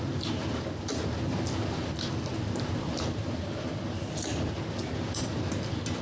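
Eating sounds from rice and egg omelette curry eaten by hand: scattered wet clicks and smacks of chewing and of fingers mixing food on a steel plate, about seven in all, the loudest about four and a half seconds in.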